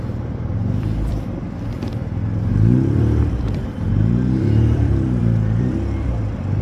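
Car engine heard from inside the cabin, revving up and easing off three times as the car is driven slowly over a rough dirt road.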